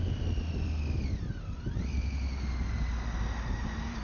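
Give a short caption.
Triumph Tiger 800 XRx motorcycle's inline three-cylinder engine running on the move.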